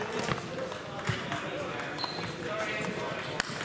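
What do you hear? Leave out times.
Table tennis balls clicking sharply off bats and tables, many separate hits through the stretch, over indistinct chatter from around a large sports hall.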